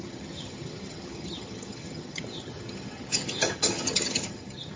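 A metal spoon clinking and scraping against a plate and bowl a few times in a quick cluster about three seconds in, as chickpea curry is spooned out; quiet before it.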